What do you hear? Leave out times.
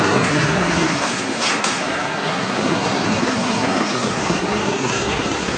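Scania R500 V8 diesel truck with open standing exhaust pipes driving past.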